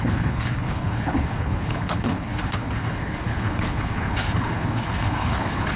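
The small SCBA bottle compartment door on a fire engine's body is pushed shut: a couple of light latch clicks and one sharp clack about two and a half seconds in, over a steady low rumble.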